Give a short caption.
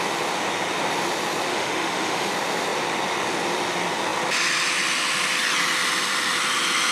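Dust extractor drawing air through a flexible hose held at a pillar drill that is boring holes into an oak block with a Forstner bit: a steady hiss.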